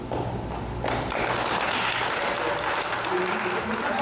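Audience applauding: a burst of clapping that starts about a second in and carries on to near the end, with a voice resuming under it.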